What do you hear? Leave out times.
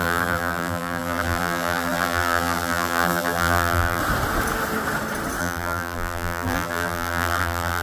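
Shallow surf washing and churning in a steady rush of water around a large shark lying at the water's edge.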